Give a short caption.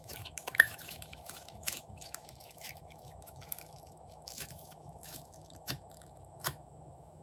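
Thick pink slime squeezed and worked by hand, giving sticky clicks, crackles and small pops.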